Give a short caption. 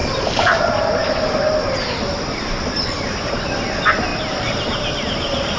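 Woodland ambience: assorted birds calling and chirping in short, often falling notes over a steady high-pitched insect drone.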